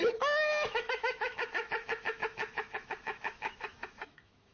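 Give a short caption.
A man's high-pitched, cackling laugh.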